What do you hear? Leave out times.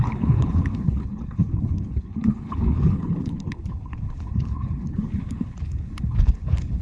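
Muffled underwater sound while snorkeling.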